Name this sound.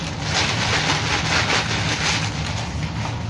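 paper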